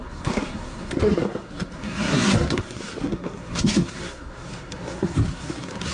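Objects being handled and moved about: scattered knocks and clatters, with a brief rustle about halfway through.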